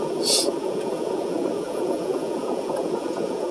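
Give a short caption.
Steady low rushing hum inside a car cabin.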